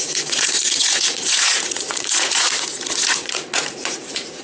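A trading-card pack wrapper being torn open and crumpled: a dense, crackling crinkle that dies away in the last second.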